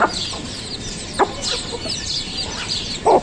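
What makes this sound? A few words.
chicken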